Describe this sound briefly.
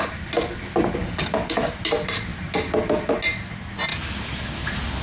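Metal spoon stirring and scraping a thick sugary kaya mixture in an aluminium pot.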